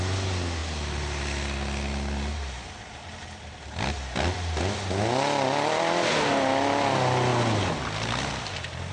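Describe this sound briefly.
A 2000cc VW Beetle trials car's engine revving hard as it climbs a rough track.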